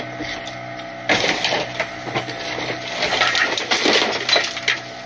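Trash crunching and cracking in the hopper of a Load Master Legacy rear-loader garbage truck. It sets in suddenly about a second in and goes on as a dense run of cracks and snaps, over the steady hum of the truck running.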